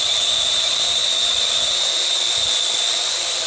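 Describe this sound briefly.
Parrot AR.Drone 2.0 quadcopter hovering, its four electric motors and propellers giving a loud, steady high whine with a buzzing hum beneath.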